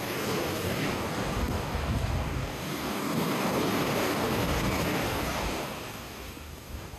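Small waves breaking and washing up on a sandy beach, the surf swelling twice, the second time louder, with wind buffeting the microphone. A single brief knock sounds about one and a half seconds in.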